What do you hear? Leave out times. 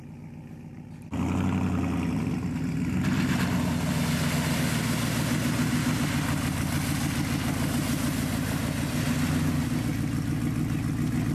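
Lifted Chevy Silverado Z71 pickup's engine running and revving as the truck drives and turns through shallow river water, the pitch rising and falling with the throttle.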